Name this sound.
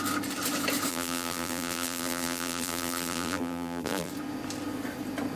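sewing machine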